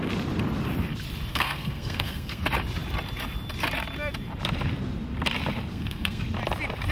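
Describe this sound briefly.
Canoe being forced through slush ice on a freezing river: ice grinding, scraping and knocking against the hull and paddles, with wind on the microphone and brief voices.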